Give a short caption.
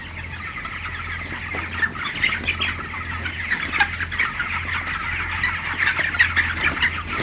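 A large flock of broiler chickens clucking and cheeping together in a dense, continuous chatter, with a few louder calls standing out now and then.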